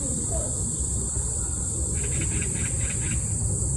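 Steady high-pitched drone of insects in a summer garden, with a short run of rapid chirps, about eight a second, from about two seconds in.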